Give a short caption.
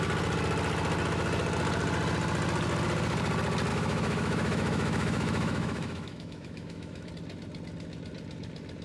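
Two-wheel walking tractor's single-cylinder diesel engine running steadily under load, pulling a plough through wet paddy mud. It grows gradually louder.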